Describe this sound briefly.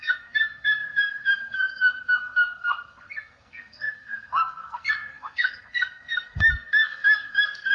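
Red-legged seriema calling.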